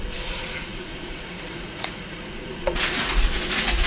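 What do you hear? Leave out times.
Taro rice cakes pan-frying on low heat in a little oil in a nonstick frying pan.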